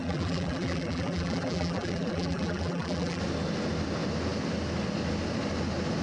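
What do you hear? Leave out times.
Heavy diesel engine of a road roller running steadily while the machine travels, a constant loud drone with a strong low rumble.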